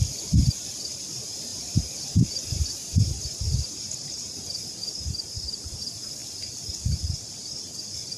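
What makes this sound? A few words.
wind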